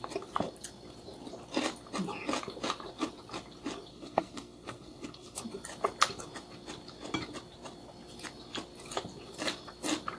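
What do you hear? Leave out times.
Close-up chewing and crunching of food, with frequent short sharp clicks of chopsticks against the plates.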